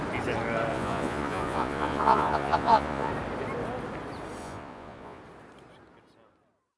London, UK, St James Park - Chattering Geese
Went to do some test recordings for a project regarding geese, thought this was a nice interaction. The geese were expecting to be fed, instead were faced with a microphone. They came pretty close up and were basically were honking into the mic.
17 February, ~13:00